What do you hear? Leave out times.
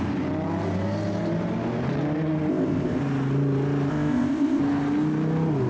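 Several modified cars pulling away one after another, their exhaust notes climbing in pitch through the gears and dropping back at each change, overlapping as one car follows another.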